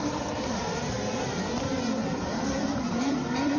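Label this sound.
race car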